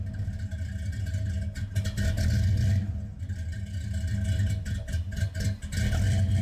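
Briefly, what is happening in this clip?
A 1978 Ford pickup's engine, fitted with a big camshaft, starting cold.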